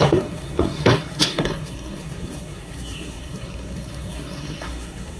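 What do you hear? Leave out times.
A wide metal pot of fish curry being turned on a gas burner grate.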